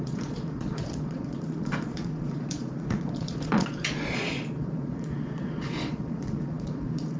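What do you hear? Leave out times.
Small clicks, taps and short scrapes of a hand tool prying at the edge of a metal-bodied Asus Zenfone smartphone being taken apart, in irregular bursts.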